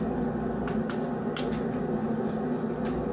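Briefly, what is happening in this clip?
Small knife cutting and scraping the spiny rind off a piece of raw jackfruit.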